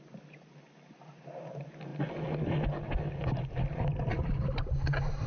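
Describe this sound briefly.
Scuba diver breathing underwater through a regulator: long rushing spells of exhaled bubbles with clicks and scrapes picked up through the camera housing. There are three spells.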